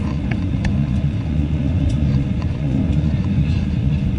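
Steady cabin rumble of an Airbus A318-111 on final approach, its CFM56 engine and the airflow heard from inside the cabin at the window. There is a faint steady hum above the rumble and a few small ticks.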